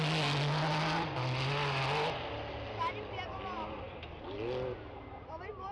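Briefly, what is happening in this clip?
Racing buggy's engine revving hard and dropping back through gear changes as it slides past close by on a dirt track.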